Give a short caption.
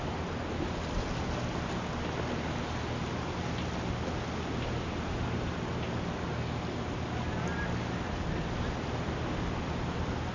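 Steady rush of turbulent river water churning below a dam's spillway.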